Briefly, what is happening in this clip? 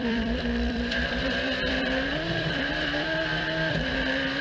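Radical SR1 race car engine running hard, heard from the cockpit.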